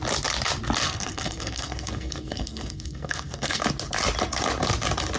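Foil wrapper of an NBA Hoops trading-card pack being torn open and crinkled by hand: irregular sharp crackles in bursts, loudest near the start and again around three and a half to four and a half seconds in.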